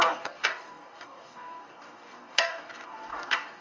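Tarot cards being shuffled and knocked against the table: a few sharp clacks spaced out with pauses between them.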